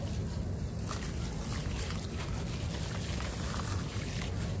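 Dry, grainy sand-cement chunks crunching and crumbling as hands squeeze and rub them, with gritty crackles over a steady low rumble.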